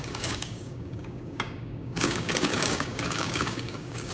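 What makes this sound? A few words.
cookies on glass dish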